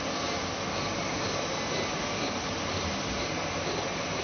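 Horizontal milling machine running steadily as a disc-shaped gear cutter on its arbor mills teeth into a bevel gear blank, with coolant flooding the cut.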